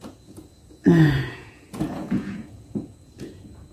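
Phone camera being handled and tilted down on a loose tripod: faint clicks and rustles, with a short vocal sound about a second in.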